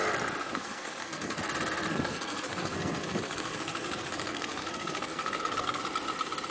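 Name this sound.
outboard motor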